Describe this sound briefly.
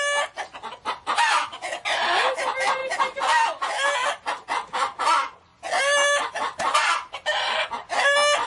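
Chickens calling loudly in a rapid string of short calls, several overlapping at once.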